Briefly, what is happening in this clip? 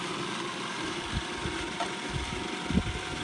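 Electric food processor running steadily with a constant motor whine, chopping a thick paste of wild garlic, almonds and olive oil into pesto.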